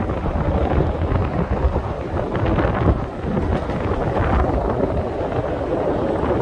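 Wind buffeting a smartphone microphone on a moving double-decker tram, over the tram's steady low running rumble.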